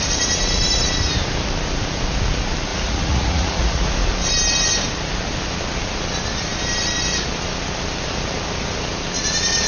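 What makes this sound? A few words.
goat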